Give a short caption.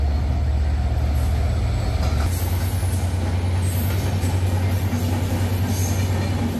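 Diesel-electric locomotive passing close by.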